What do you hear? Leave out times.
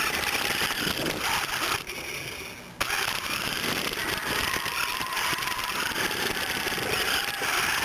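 Onboard sound from a camera riding on a toy R/C car: the car's small electric motor whining, its pitch sliding up and down with speed, over a dense rushing noise of the tyres on concrete.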